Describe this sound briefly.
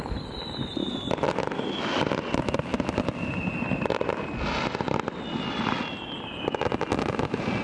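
Fireworks display: a rapid, continuous run of bangs and crackling from bursting shells and ground fountains, with several whistles that fall in pitch.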